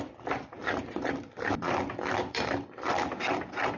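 Wire hand whisk beating thick muffin batter in a glass bowl: rhythmic scraping strokes, about four a second.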